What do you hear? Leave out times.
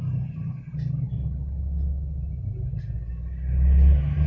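A steady low rumble with a few faint ticks.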